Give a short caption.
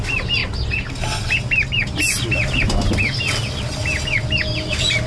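Chickens clucking and chicks cheeping over and over in short falling peeps.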